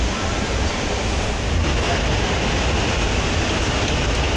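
Steady rushing background noise with a low rumble: the general din of a large exhibition hall, picked up with some low microphone rumble as the camera is carried.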